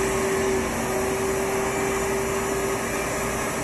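Shop-Vac wet/dry vacuum running steadily, a constant motor hum with a faint steady tone, as its hose nozzle sucks debris out of the inside of an oven.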